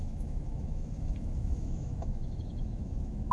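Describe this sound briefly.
Low steady rumble of road and engine noise inside a moving car's cabin, with a few faint ticks.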